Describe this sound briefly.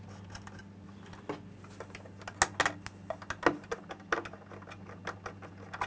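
Irregular light clicks and taps of hands and a hand tool on the mower's plastic battery housing as its fixings are screwed back in, over a faint steady low hum.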